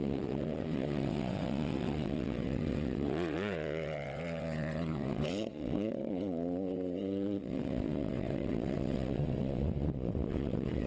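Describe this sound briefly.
Honda Elite 80 scooter's small single-cylinder engine running hard while ridden over a dirt motocross track.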